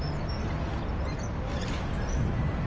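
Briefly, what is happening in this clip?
City street ambience.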